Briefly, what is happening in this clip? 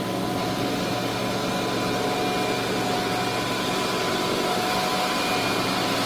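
Heavy-haul transport rig's diesel engine running steadily: a constant mechanical hum that grows a little louder.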